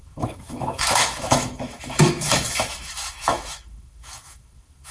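A series of sharp taps and clicks from objects being handled on a desk, loudest about one and two seconds in, then fading to a few faint ones.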